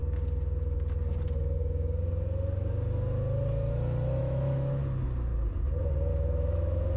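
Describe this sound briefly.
2021 Subaru WRX STI's turbocharged 2.5-litre flat-four boxer engine idling with a deep rumble through its stock quad-tip exhaust.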